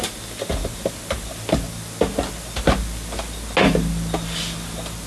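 Cardboard trading-card hobby boxes being handled and shifted on a table: a string of light knocks and taps, with a louder thump about three seconds in as a box is set down.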